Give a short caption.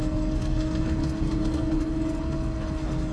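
Snowcat's engine and drive running steadily as it travels, heard from inside the cab: a low drone with a steady whine over it, and a few sharp ticks here and there.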